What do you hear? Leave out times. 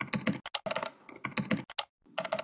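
Computer keyboard typing.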